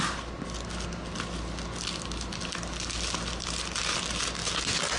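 Paper and a plastic document pouch on a cardboard parcel crinkling and rustling as they are pulled at by hand, with louder crackles at the start and again near the end.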